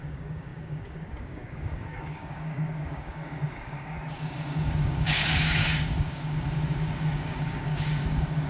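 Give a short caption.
A railway locomotive standing with a steady low hum, with loud bursts of compressed air hissing out.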